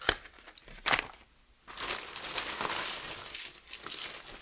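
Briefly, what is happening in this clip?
Thin plastic packaging crinkling and rustling as a poly mailer bag and small plastic bags are handled and opened, with several sharp snaps standing out.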